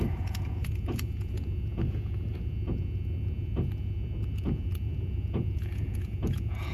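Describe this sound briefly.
Small metallic clicks and ticks of a screwdriver driving the screws back into a brass CCL spring-latch cabinet lock, the lock being reassembled after rekeying. All of it sits over a steady low rumble.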